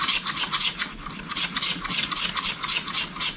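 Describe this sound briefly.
Wooden stylus scratching the black coating off a scratch-art card.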